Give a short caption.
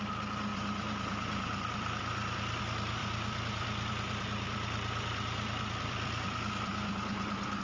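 New Holland Fiat 480 Special tractor's three-cylinder diesel engine running at a steady speed, driving a tube-well pump for irrigation.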